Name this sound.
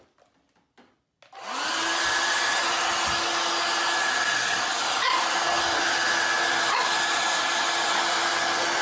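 hair dryer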